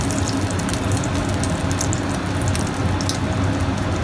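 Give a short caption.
Oil sizzling steadily in a frying pan around a frying egg-and-oyster omelette.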